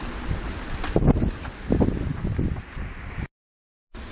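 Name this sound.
wind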